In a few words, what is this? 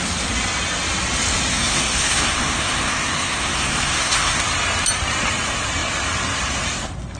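fire hose nozzle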